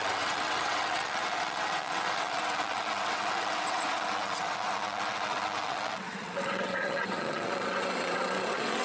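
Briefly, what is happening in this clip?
Side-by-side UTV running, heard from a camera mounted on the vehicle: a steady rushing noise.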